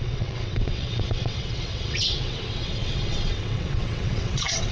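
Pond-bank ambience: a steady low rumble with a few light clicks about a second in, and a couple of short bird chirps, one about two seconds in and a sharper one near the end.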